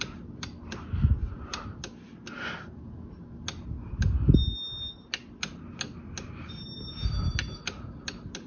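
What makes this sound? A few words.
light switch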